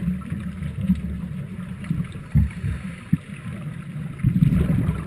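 A boat's engine running with a low, steady rumble, with two brief thuds around the middle.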